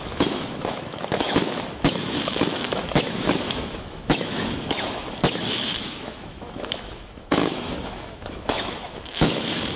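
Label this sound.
firework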